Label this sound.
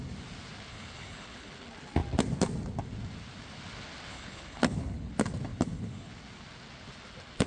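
fireworks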